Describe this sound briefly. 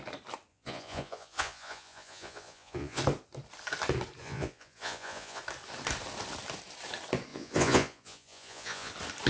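Packing wrap crinkling and rustling in irregular handfuls as it is unwound from the pipe-like parts of an embroidery frame.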